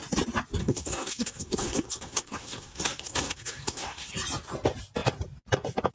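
A taped cardboard box being opened by hand: packing tape pulled off and the cardboard flaps scraping and rustling, with many sharp clicks. After a short break near the end come a few separate knocks as a plastic tub is set into a plastic storage cart.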